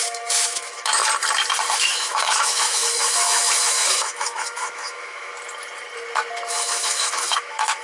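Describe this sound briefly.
Bean sprouts being handled in a plastic colander at a kitchen sink: rustling, light knocks and clatter.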